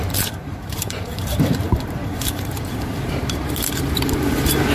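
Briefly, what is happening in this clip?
Diagonal cutters snipping and prying old copper windings out of an electric motor's stator: a run of sharp clicks and scrapes of wire against the metal core.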